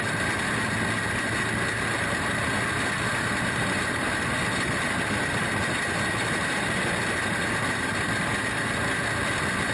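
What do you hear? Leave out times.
Small kart engine running hard at a steady, high pitch under racing load, heard onboard with the rush of wind and track noise, unbroken throughout.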